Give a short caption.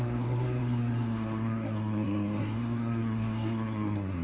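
Engine of an off-road vehicle running hard at high revs, held on the throttle throughout.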